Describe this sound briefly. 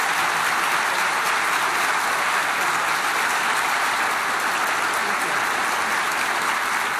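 Audience applauding steadily.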